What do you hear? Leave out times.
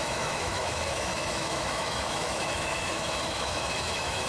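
Steady hiss of a high-pressure gas burner heating a wok of frying oil, with a few light metal clicks.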